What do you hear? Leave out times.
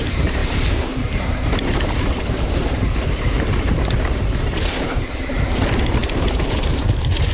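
Wind buffeting a chest-mounted action camera's microphone on a mountain bike riding downhill, with a continuous rumble of tyres rolling over dirt and fallen leaves and occasional knocks and rattles from the bike.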